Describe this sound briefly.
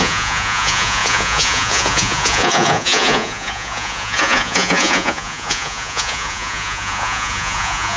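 Steady hiss of rain from a thunderstorm, with scattered clinks and knocks of crockery and glass.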